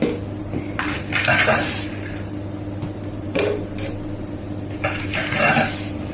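A metal spoon scraping and clinking in a small steel bowl of sand and tipping spoonfuls of sand into a plastic bottle, in several short, quiet spells.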